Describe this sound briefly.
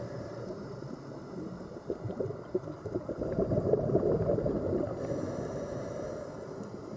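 Scuba diver breathing through a regulator underwater.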